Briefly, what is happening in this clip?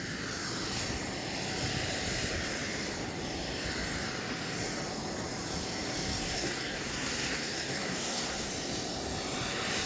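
Small model jet turbine engine running on the ground.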